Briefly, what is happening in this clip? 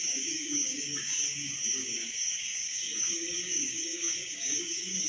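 A steady high-pitched background drone with no break, under faint low murmuring that comes and goes and a few light ticks.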